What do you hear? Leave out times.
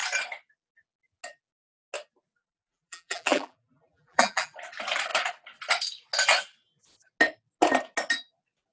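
Ice cubes clattering into a metal cocktail shaker tin and the tins clinking as they are handled, in several separate bursts. This is ice going in after a dry shake of egg white, ready for the wet shake.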